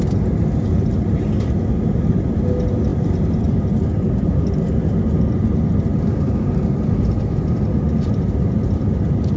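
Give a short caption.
Cabin noise of an Airbus A320 climbing out after takeoff, heard from a window seat: its twin turbofan engines make a steady deep rumble, with faint steady whining tones above it.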